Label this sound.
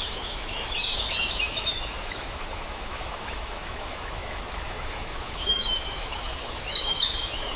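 bird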